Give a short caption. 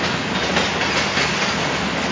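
Freight train's covered hopper cars rolling past on curved track: steady wheel rumble and clatter over the rails.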